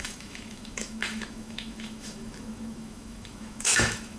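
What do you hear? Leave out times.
Scissors snipping through the crimped plastic end of a body lotion tube: a series of short, sharp crunchy snips.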